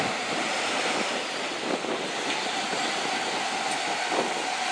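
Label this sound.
mobile crane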